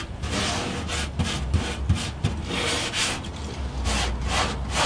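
A gloved hand rubs wet Corroseal rust converter back and forth over a rusty steel car floor pan, in a steady run of rubbing strokes, about two or three a second.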